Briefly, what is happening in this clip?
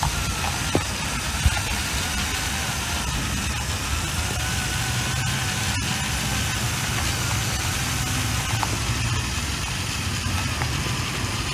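Remote-controlled LEGO Technic car chassis driving on rough asphalt: a steady hiss of tyres and drivetrain with a faint wavering whine and a few light clicks.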